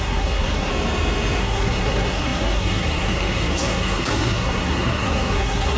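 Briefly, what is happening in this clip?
Steady drone of engine-room machinery.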